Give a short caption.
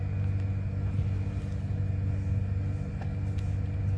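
Steady low mechanical hum of a machine running in a small room.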